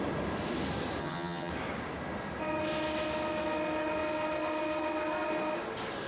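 Paris Métro door-closing warning buzzer: one steady buzzing tone lasting about three seconds, over the running noise of the standing train, signalling that the doors are about to close. A knock follows near the end as the doors shut.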